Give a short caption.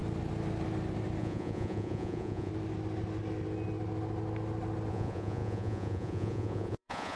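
A classic car's engine idling close by, with a steady low tone.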